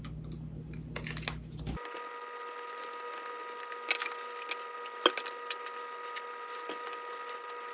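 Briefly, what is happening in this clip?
Scattered light taps and clicks of fingertips and long nails on a tablet and its aluminium stand, over a faint low steady hum.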